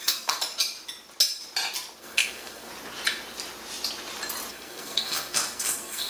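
Metal chopsticks and a spoon clicking and clinking against bowls and plates: a quick run of clicks in the first two seconds or so, then scattered single clinks.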